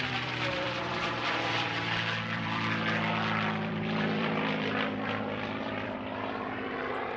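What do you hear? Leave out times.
A North American P-51D Mustang's Packard Merlin V-12 engine howling at display power as the fighter makes a low pass.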